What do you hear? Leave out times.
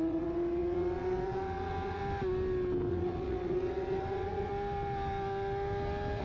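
Sport motorcycle engine at speed, heard from on the bike with wind rush, its revs rising and falling through gear changes.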